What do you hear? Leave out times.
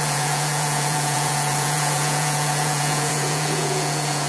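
Steady machine hum.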